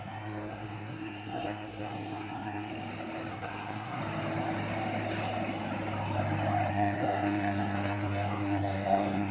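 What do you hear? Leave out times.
The diesel engine of a heavily loaded Hino 500 truck runs steadily under load as it climbs slowly through a hairpin bend, with cars and motorcycles passing.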